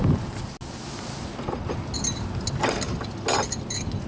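Footsteps on snow-dusted frozen grass: a few short crunches and scrapes, two louder ones near the end.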